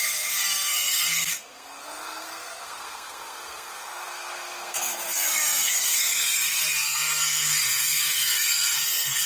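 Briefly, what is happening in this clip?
Angle grinder cutting into the steel spring perch of a strut clamped in a vise, trimming it so an air bag will fit. Its motor pitch sags under load and climbs again as the disc is eased off, over several passes with short lulls between.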